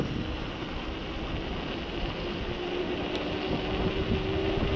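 Mountain bike riding down a trail: a steady rush of tyre noise and wind on the camera microphone, with a sharp knock at the start and a faint steady hum through the second half.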